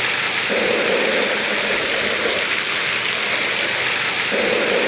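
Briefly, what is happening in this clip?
Pond fountain aerator spraying, a steady splashing hiss like rain on water.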